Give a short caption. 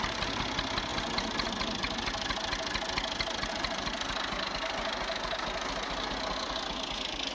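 Small farm tractor's diesel engine running close by with a fast, even knocking beat as it is driven over rough dirt ground.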